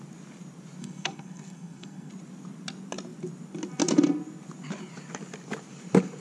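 Handling noises over a steady low hum: a few short knocks and a louder rustling clatter about four seconds in, as a person shifts on a towel and leans on the pool coping.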